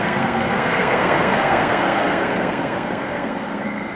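Pencil lead of a compass scratching across paper as a circle is drawn, a steady scratchy hiss that eases off about two and a half seconds in.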